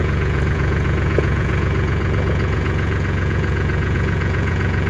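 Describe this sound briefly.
Front-loader tractor engine running at raised revs.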